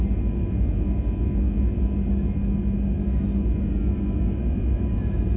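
Airbus A321neo's Pratt & Whitney geared turbofan engines heard inside the cabin: a steady loud drone with a constant low hum.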